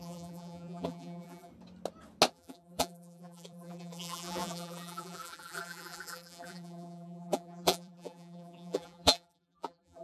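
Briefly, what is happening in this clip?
Bolo knife blade striking the hard shell of a mature coconut in a series of sharp knocks to crack it open.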